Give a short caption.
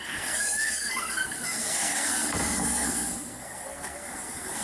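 City street traffic: car engines running and vehicles passing as a Citroën minivan pulls out of a parking space and drives off.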